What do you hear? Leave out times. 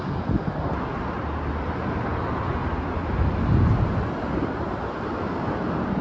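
Outdoor road traffic with wind on the microphone.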